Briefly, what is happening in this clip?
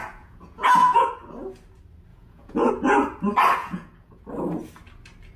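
Long-haired dachshund barking repeatedly at a sleeping puppy: about a dozen sharp barks, singly and in quick pairs, at uneven intervals.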